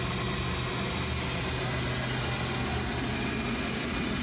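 Steady, loud machinery drone of a ship's engine room, with a centrifugal heavy fuel oil purifier running close by: a constant low hum under an even rush of noise.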